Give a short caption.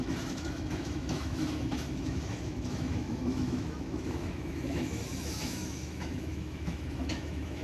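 Diesel-hauled intercity express train rolling slowly past on a curve: a steady low rumble of the locomotive and coach wheels on the rails. Short high-pitched wheel squeals come a few times.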